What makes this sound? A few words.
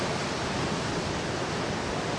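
ocean waves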